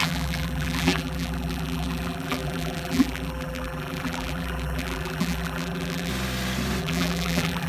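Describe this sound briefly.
Komatsu mini excavator's diesel engine running steadily while it works in the pond.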